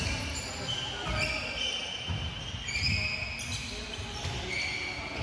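Sneakers squeaking on a hardwood gym floor: several short, high squeaks one after another, with dull low thuds of players' feet.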